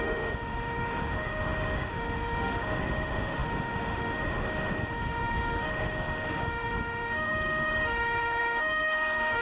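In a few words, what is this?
police siren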